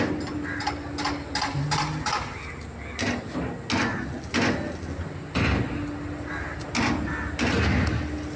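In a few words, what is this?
knocking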